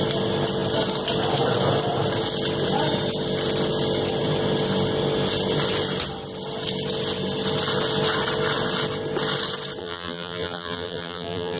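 Aluminium foil crinkling and crackling in irregular bursts as hands press and fold it closed over the ends of a wrapped roll, over a faint steady hum.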